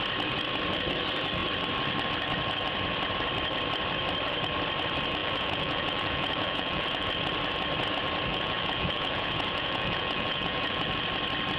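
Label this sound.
napkin machine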